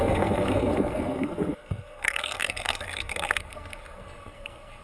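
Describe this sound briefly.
Water churning and bubbling around a swimmer as heard from underwater, in several long louder stretches during strokes and wall turns, with quieter stretches between them.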